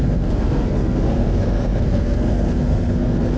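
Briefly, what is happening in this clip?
Kawasaki Z400 parallel-twin engine on the move.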